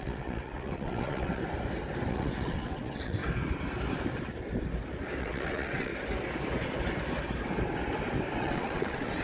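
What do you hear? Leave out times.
Freight train cars (covered hoppers and tank cars) rolling past on the rails with a steady low rumble.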